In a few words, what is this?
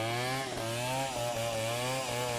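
chainsaw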